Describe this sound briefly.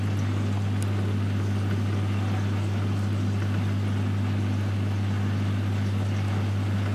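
Reef aquarium equipment running: a steady low hum from the circulation and return pumps over a soft wash of moving water.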